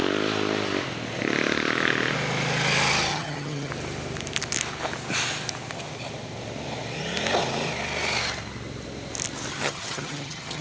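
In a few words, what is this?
motorcycle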